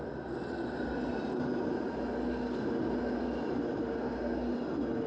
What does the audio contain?
Soundscapes > Urban
voice 11 18-11-2025 tram
Rattikka, Tram, TramInTampere